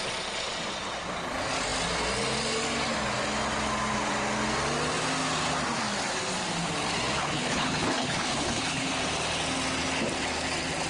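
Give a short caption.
CCC McNeilus rear-loader garbage truck's diesel engine idling steadily.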